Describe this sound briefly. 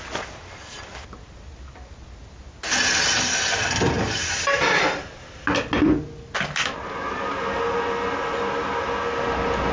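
Wood lathe spinning a cast epoxy-resin and cork vase blank while a hand-held gouge cuts into it: a scraping cut with a fast, even flutter, in several stretches that start and stop abruptly.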